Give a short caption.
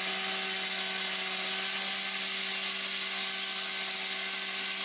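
Air-powered belt sander running with a steady whine and a hiss.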